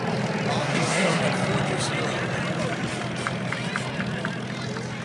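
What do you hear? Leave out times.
Douglas DC-3's twin radial piston engines droning as it flies low past.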